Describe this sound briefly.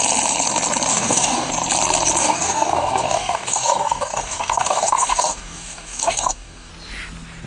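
A stream of urine filling a glass jar, the pitch of the splashing rising steadily as the jar fills.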